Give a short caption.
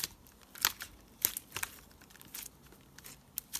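Slime being pressed and worked by hand on a tabletop, giving a string of irregular sharp sticky clicks and crackles.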